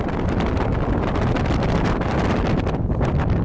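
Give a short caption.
Wind buffeting the microphone as a steady, dense rush.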